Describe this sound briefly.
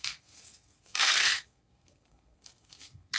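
Small plastic bags of acrylic beads being torn open and crinkled, and the beads poured and rattled into a clear plastic organizer box. It comes in about a dozen short bursts, with small clicks of beads in between.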